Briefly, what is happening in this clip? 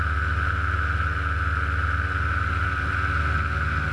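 Paramotor engine and propeller running steadily in flight: a constant drone with a steady high whine over it, unchanging throughout.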